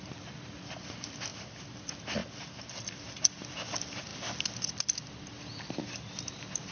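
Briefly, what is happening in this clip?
German Shepherd puppy sniffing and panting close by, in short irregular puffs of breath, with a scattering of faint clicks.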